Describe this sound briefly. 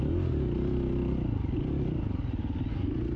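Dirt bike engine running under throttle, its revs rising and falling continually as the rider opens and closes the throttle, with rattling from the bike over rough ground.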